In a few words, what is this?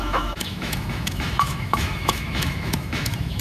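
chicken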